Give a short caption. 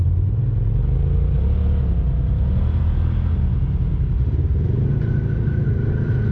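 Off-road vehicle engine running under throttle while riding, its note shifting up and down.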